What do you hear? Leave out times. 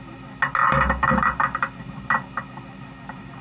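A face mill's steel tool holder being loaded by hand into a Fadal vertical machining centre's spindle.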